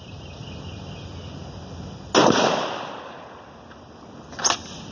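A single 12-gauge shotgun blast from a Rock Island Armory Meriva pump-action shotgun firing a 2¾-inch birdshot shell, with a long echo trailing off for about a second. About two seconds later there is a short sharp click.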